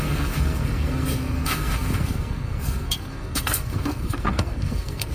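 Steady low rumble of road traffic, with scattered light clicks and knocks.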